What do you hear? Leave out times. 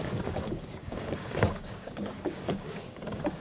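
Kayak paddling on a river: paddle blades dipping and splashing, with water sloshing against the hull. Irregular sharp splashes stand out over a steady wash of water.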